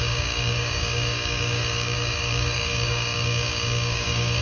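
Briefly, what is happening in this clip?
Rheem heat pump outdoor unit running with a steady buzzing hum.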